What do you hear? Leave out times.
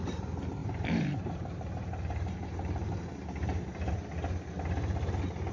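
Powertrac Euro 50 tractor's diesel engine running steadily under load while driving a rotavator through the soil.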